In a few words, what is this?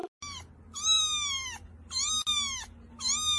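cat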